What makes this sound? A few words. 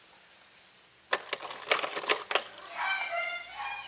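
clicks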